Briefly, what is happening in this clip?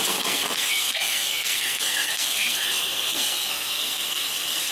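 Steady hiss of water spraying from a garden sprinkler and falling as fine drops.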